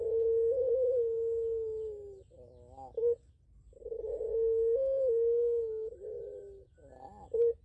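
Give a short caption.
Caged puter pelung, a long-voiced strain of domestic Barbary (ringneck) dove, cooing over and over.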